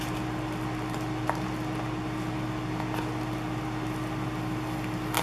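A steady low electrical hum, with faint crinkling and a few small clicks as a dimensional sticker is peeled off its plastic sticker sheet; a slightly sharper crackle comes near the end.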